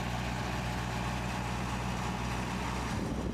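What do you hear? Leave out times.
Engine of a trailer-mounted flood pump running steadily at constant speed, a continuous low drone.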